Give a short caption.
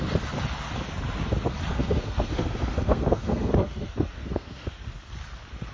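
Wind buffeting the microphone in gusts.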